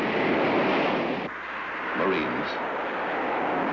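Jet aircraft taking off: a loud, rushing engine noise that drops off sharply about one and a half seconds in, then builds again.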